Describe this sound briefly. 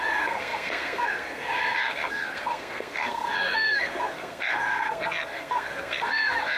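A group of birds calling over and over.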